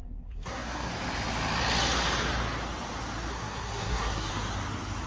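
Road traffic on a busy town street: a steady wash of vehicle noise with a deep rumble. It starts suddenly about half a second in and is loudest a second or so later.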